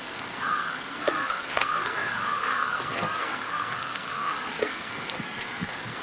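Crows cawing over and over in quick succession, starting about half a second in and dying away about a second before the end.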